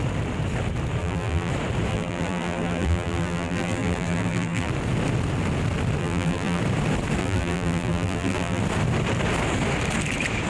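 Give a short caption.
Steady heavy wind rumble on a handlebar-mounted action camera's microphone while riding a motorcycle at road speed, with the motorcycle's running noise beneath it.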